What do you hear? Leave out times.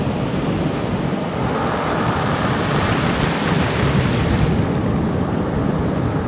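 Small ocean waves breaking and washing up over a pebble beach.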